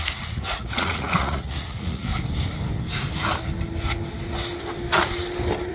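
Shovels scraping and chopping through a wet concrete mix of cement, sand and gravel, in irregular strokes. A steady faint hum joins about two seconds in.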